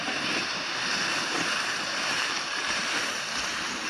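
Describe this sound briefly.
Skis sliding over packed snow.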